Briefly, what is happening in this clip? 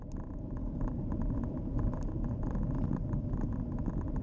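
Scott X40 XC mountain bike riding along a tarmac lane: steady tyre rumble and wind noise on the bike-mounted camera's microphone, with frequent small rattles and clicks from the bike over the road surface.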